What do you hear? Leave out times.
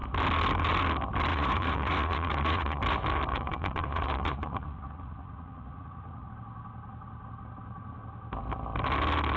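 Can-Am 400 quad's engine running as it fords a river about a metre deep.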